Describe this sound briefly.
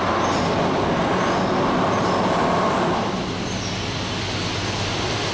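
Norfolk Southern diesel freight train approaching and passing, with a steady rumble of engines and wheels on rail.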